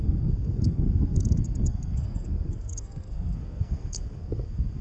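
Wind buffeting the action camera's microphone as a paraglider flies through the air, a steady low rumble, with brief high chirps now and then.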